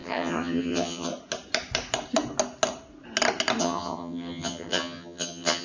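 Metal fork clinking against a glass bowl while mashing and stirring guacamole, a quick run of taps about four or five a second, with a short break about halfway through.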